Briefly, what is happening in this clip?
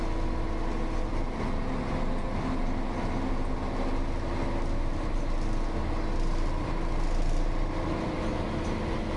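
Karosa ŠM 11 city bus's diesel engine running loud and steady under way, heard from inside the cabin.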